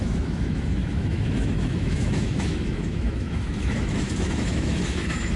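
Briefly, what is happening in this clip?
Freight cars rolling past close by, with a steady rumble and the clatter of wheels over the rail joints.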